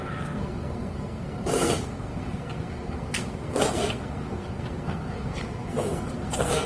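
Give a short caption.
Mukbang eating sounds from a bowl of cold kimchi noodle soup.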